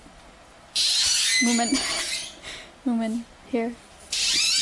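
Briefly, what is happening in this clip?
A woman's stifled, excited laughter under her breath: two long breathy bursts with three short voiced sounds between them.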